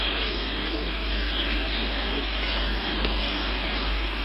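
Steady, even rush of jet engine noise from a landing Boeing 747-400 freighter, with a single sharp click just after the start.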